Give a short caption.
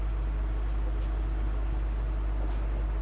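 Hot air rework gun blowing a steady stream of air, with a low hum underneath, heating a phone motherboard's network IC to desolder it.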